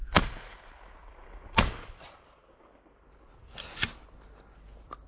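Two shotgun shots from an over/under shotgun, about a second and a half apart, each echoing across open country, followed by a few lighter clicks about four and five seconds in.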